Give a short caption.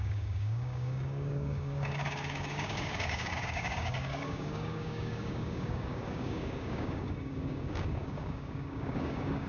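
Snowmobile engine running under way.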